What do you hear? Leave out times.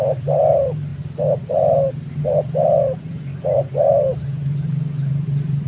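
Spotted dove cooing.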